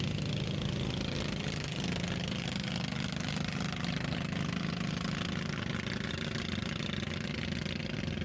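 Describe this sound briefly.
Motor vehicle engine running steadily with wind and road noise, heard from on board while moving.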